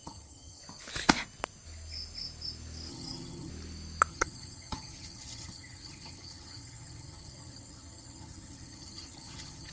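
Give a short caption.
Insects chirping in short repeated trills, with scattered knocks and thumps.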